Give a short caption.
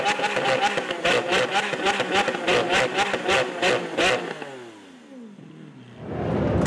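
Lamborghini Aventador's V12 with a sports exhaust being revved over and over, the exhaust crackling and popping rapidly.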